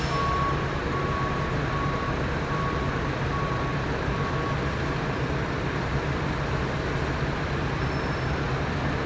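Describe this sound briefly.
Scania K400 bus diesel engine running steadily at low speed as the double-decker maneuvers.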